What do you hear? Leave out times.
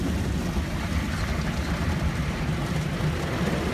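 Automatic car wash heard from inside the car: water spray drumming on the glass and body over a low machinery rumble.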